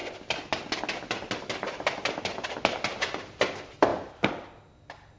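A fast run of sharp knocks, about five a second, thinning to a few spaced knocks near the end.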